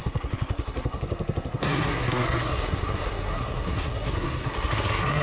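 Single-cylinder Suzuki Gixxer SF motorcycle engine idling with a fast, even pulse, then about two seconds in switching abruptly to a steady, denser engine drone with wind noise as the bike rides on.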